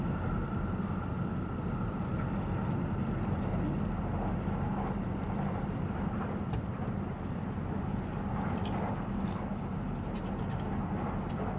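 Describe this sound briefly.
Steady running noise inside the cabin of an E7 series shinkansen train: a low, even rumble of wheels on rail with a haze of track and air noise, unchanging throughout.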